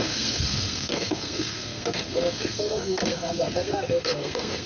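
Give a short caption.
Raw chicken pieces sizzling in hot oil in an aluminium pot while a metal spatula stirs them, with a steady frying hiss.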